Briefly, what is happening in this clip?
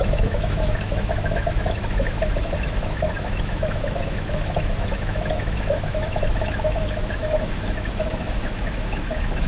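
Steady, muffled rush and bubbling of moving water heard from under the surface of a pond, with a crackly bubbling over a low rumble.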